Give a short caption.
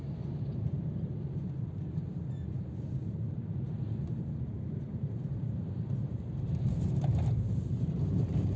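Car driving, heard from inside the cabin.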